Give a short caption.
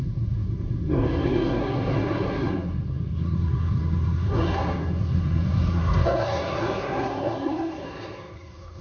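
Florida East Coast GE ES44C4 locomotives approaching and passing, the lead unit's air horn sounding four blasts, long, long, short, long: the grade-crossing signal. The blasts sound over the steady rumble of the engines.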